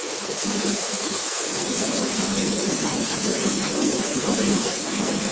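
Handheld high-pressure spray gun blasting a steady hiss of spray onto the fins of an air-conditioner coil, cutting off near the end.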